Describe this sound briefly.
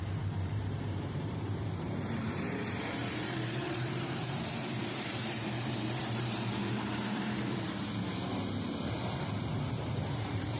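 A field of dirt late model race cars at racing speed around a dirt oval, their V8 engines blending into one loud, continuous drone that swells and eases slightly as the pack comes round.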